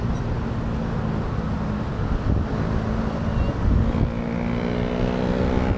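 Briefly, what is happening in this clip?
Road traffic heard from a moving bicycle.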